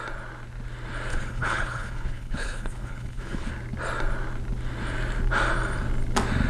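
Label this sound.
breathing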